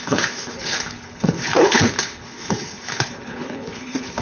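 Gift-wrapping paper tearing and crinkling, with knocks and scrapes of a cardboard fan box being handled: a run of irregular crackles and short knocks, loudest about two seconds in.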